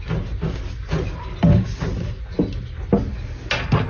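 Scattered light knocks and clicks of paint containers and a cup being handled and set down on a tabletop, about five in all, the loudest about one and a half seconds in.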